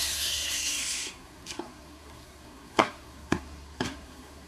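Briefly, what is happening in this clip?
Small tools working on an HTC U Ultra smartphone during a teardown.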